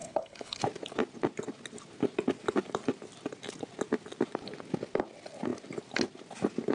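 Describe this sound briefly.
A person biting and chewing crumbly shortbread cookie with paste.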